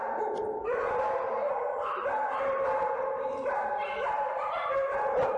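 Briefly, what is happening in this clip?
Many small dogs barking and yipping over one another without a break.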